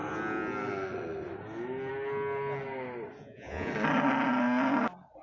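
Cattle mooing: long, drawn-out calls one after another, the pitch rising and falling. The last call cuts off suddenly a little after four and a half seconds in.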